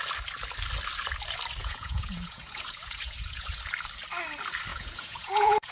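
Water trickling steadily from a pipe into a plastic basin while hands splash in it. A brief high voice near the end, probably the baby's, is the loudest moment, and the sound then cuts off suddenly.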